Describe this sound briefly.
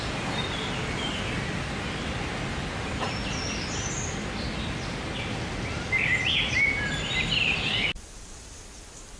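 Woodland songbird singing short phrases of quick, chirping high notes several times over a steady background hiss.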